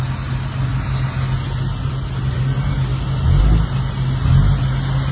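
Vehicles in slow street traffic, mail delivery trucks among them, passing with a steady low engine drone; it swells louder twice past the middle.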